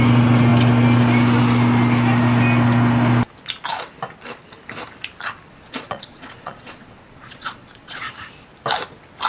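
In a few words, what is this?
chewing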